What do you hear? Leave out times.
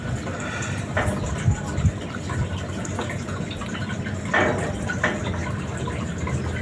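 Aquarium top filter returning water into the tank: a steady trickle and splash of falling water. Three short, sharp knocks or splashes break through it, spread across the stretch.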